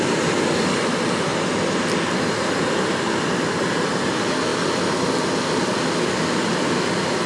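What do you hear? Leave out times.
Makeshift roof-tile furnace fire roaring steadily as a hair dryer blasts air into it, with a faint steady whine under the roar.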